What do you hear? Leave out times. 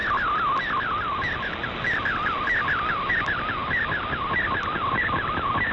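Shortwave digital-mode picture transmission (MFSK image) received on a software-defined radio: a fast, repeating warble of gliding tones over a steady band of radio hiss.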